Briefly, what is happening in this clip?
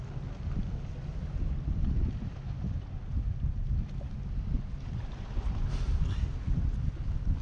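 Wind buffeting the camera microphone: a steady, gusting low rumble.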